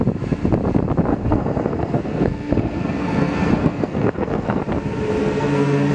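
LKAB IORE electric ore locomotive and its ore wagons passing close by on the next track: a loud rumble with rapid clattering of wheels on rail. Near the end a steady electric hum from the locomotive joins in.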